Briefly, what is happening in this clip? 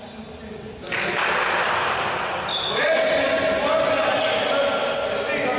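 A basketball bouncing on a hardwood gym floor, with voices echoing around a large hall, and a few short high steady tones.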